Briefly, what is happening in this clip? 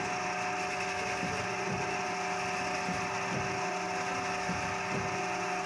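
Vertical cylinder honing machine running, its honing head turning and stroking in an engine block's cylinder bore: a steady mechanical whir and grind with a faint knock now and then.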